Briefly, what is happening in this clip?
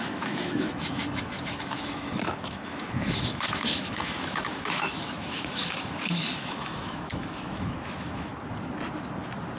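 Strips of paper-backed butyl tape being laid and pressed around a plastic RV water-fill plate: irregular crackling, scraping and clicking handling noises.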